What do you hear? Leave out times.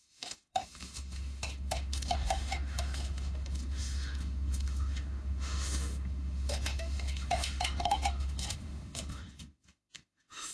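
A spoon scraping and clinking against the inside of a metal food can as food is scooped out and eaten.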